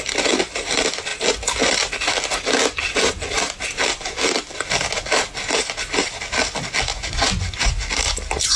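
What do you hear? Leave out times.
Hard ice cubes crunched and chewed between the teeth.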